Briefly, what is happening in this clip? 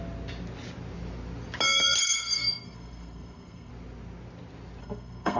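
Scattered metal clinks and knocks as the crankshaft of a 1923 McCormick-Deering 6 HP engine is worked out of its cast-iron block.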